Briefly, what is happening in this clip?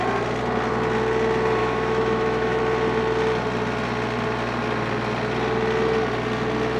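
TYM compact tractor's diesel engine running steadily while grading the dirt pad, with a few short rising pitch sweeps.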